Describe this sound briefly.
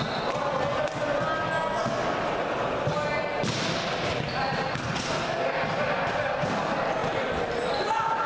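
Volleyball game sounds in an echoing gymnasium: ongoing chatter and calls from players and spectators, with the ball being struck and hitting the floor.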